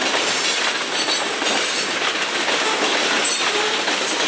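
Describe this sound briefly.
Loaded covered grain hopper cars of a freight train rolling past at steady speed: a continuous rumble and rattle of steel wheels on rail, with faint clicks over the rail joints.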